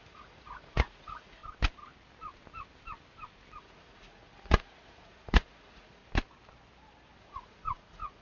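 A hank of white fiber being flicked by hand, giving sharp cracks, about seven of them at uneven spacing. Between the cracks a bird calls in quick runs of short chirps.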